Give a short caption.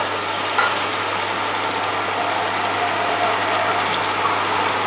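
Onion-tomato masala sizzling steadily in a large aluminium pot on a gas flame turned up to full, with a wooden spoon knocking against the pot several times as it is stirred.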